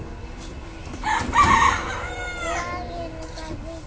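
A rooster crowing once: a single call of about two seconds, starting a little after a second in.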